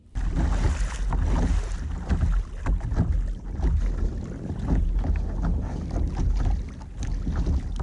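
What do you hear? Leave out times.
Wind rumbling and buffeting on the microphone of a camera mounted on a sea kayak, with irregular gusty thumps, as the kayak sits on choppy water.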